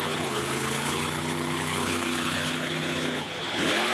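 Monster truck engine running steadily at a low, even pitch. About three and a half seconds in it changes abruptly to hard revving, its pitch sweeping up and down.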